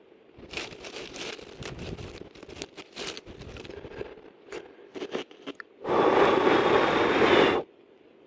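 Dry leaves, bark and twigs crunching and crackling as they are pushed into a smouldering campfire. About two-thirds of the way through comes one long, steady breath blown into the embers to get the fire going.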